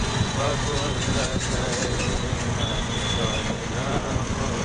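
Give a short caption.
Dense, slow city traffic heard from among the vehicles: a steady low rumble of motorcycle, auto-rickshaw and bus engines with road noise.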